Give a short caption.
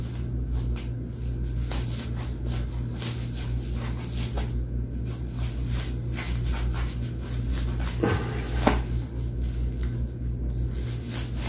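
Plastic wrapping rustling and crinkling as a parcel is unwrapped by hand, with scattered small clicks and handling knocks, over a steady low hum.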